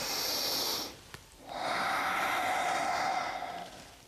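A person breathing audibly: a short breath, then after a brief pause a longer one lasting about two seconds.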